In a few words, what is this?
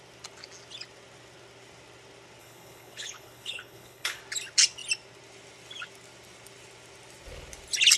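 budgerigar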